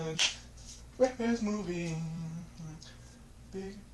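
A single sharp finger snap, then a voice singing a short phrase that ends on a held note.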